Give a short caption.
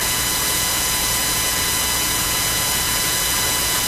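Steady hiss and buzz of an open telephone conference-call line.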